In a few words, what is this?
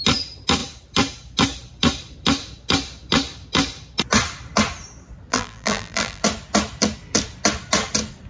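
hammer and chisel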